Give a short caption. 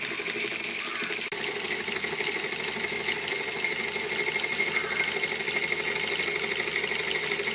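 Small battery-powered DC motor spinning a washing machine motor through a rubber belt, a steady whine with a lower hum.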